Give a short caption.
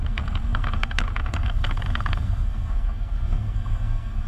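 ATV engine running steadily under load while riding a rough, muddy trail.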